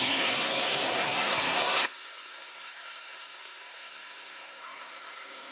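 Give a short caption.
Table saw ripping rough-sawn boards into narrow strips on a freshly replaced blade: a steady motor-and-cutting noise with a high whine that wavers in pitch, stepping suddenly louder and quieter.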